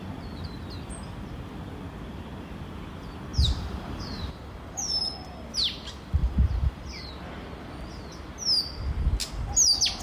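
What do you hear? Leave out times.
Small birds chirping with many short, high calls over a faint steady outdoor hiss.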